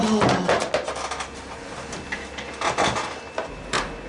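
A quick run of knocks and clatters as a folder and other items are handled hurriedly on an office desk, followed by a few scattered knocks.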